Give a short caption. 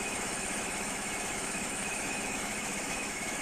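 Tractor-mounted hydraulic post driver hammering a steel crash-barrier post into the ground: a fast, continuous hammering over the tractor's running engine, steady throughout.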